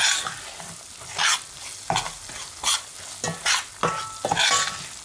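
A utensil scraping and stirring ground moong dal flour around a metal pan, about two strokes a second, some strokes with a brief metallic ring, over a faint sizzle of the flour frying in desi ghee. The flour is being roasted until the ghee separates.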